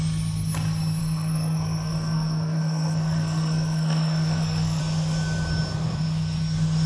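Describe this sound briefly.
Industrial-style noise soundtrack: a loud, steady low drone under a constant noisy wash, with faint high tones gliding up and down.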